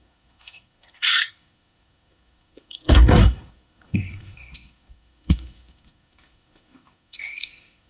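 LEGO bricks being handled: scattered plastic clicks, knocks and rattles, the loudest cluster about three seconds in and a sharp knock about five and a half seconds in.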